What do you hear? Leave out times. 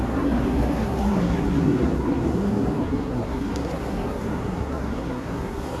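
Jet airplane passing low overhead: a steady engine rumble with a faint hum.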